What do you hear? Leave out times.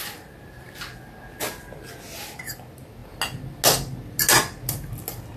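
Eggs being cracked over a small bowl: scattered light clicks of eggshell and a fork.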